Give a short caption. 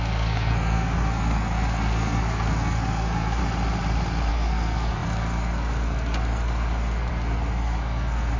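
Tractor engine running steadily under load while pulling a rear mower through tall weeds and clover.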